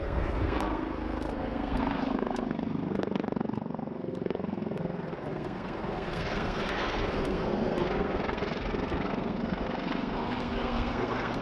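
Westland Lynx helicopter flying aerobatics: the rapid beat of its main rotor over the drone of its engines, the pitch sliding up and down a few seconds in as it rolls through the manoeuvre.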